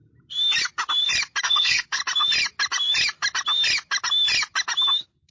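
Grey francolin (teetar) calling: a loud, rhythmic run of high repeated phrases, about two a second, starting about half a second in and stopping about five seconds in.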